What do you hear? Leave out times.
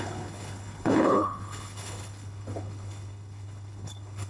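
Glass wine bottles clinking and knocking together in a plastic carrier bag as they are gathered up, in scattered bursts.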